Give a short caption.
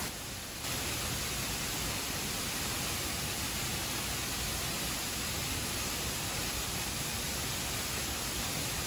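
Waterfall: a steady rush of falling water.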